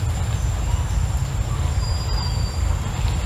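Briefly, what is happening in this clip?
Outdoor ambience: a steady low rumble of wind and handling noise on the microphone, under a thin, steady high-pitched insect drone.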